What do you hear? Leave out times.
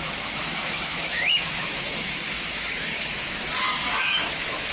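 Ducks quacking in short bursts.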